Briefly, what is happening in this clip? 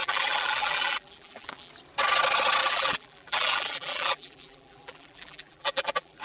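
Milling machine fly cutter finishing its pass across the vice ways of a Rapidor Manchester power hacksaw.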